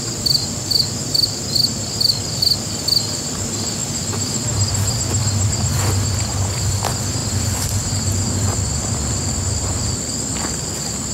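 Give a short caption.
Insects calling.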